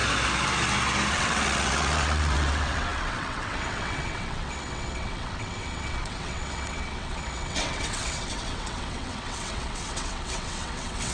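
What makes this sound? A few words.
truck engine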